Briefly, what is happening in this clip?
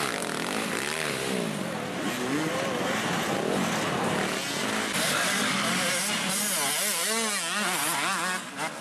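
Several enduro dirt bike engines revving, their notes rising and falling unevenly and overlapping.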